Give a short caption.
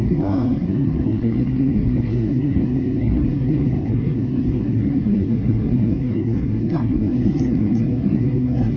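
Steady airliner cabin noise during descent: a deep, even rush of engines and airflow, with faint voices in the background.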